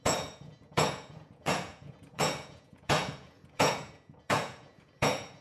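Hand hammer striking red-hot leaf spring steel clamped in a vise, bending it over. There are eight evenly spaced blows, a little under one a second, each with a short metallic ring.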